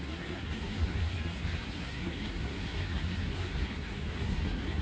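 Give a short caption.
Long freight train, mostly loaded tank cars, rolling past at close range: a steady, continuous noise of steel wheels running on the rails.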